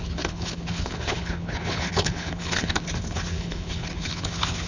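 Paper rustling and crinkling as the tea-stained and eco-dyed pages of a handmade junk journal and a tucked-in envelope are handled and turned, in many short scrapes and flicks. A steady low hum runs underneath.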